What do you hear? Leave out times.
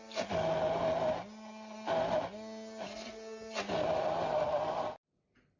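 Hand blender with a chopper cup grinding dried shrimp, onion, garlic and chilli into a thick paste, its motor pulsed on and off several times so the pitch drops and rises again.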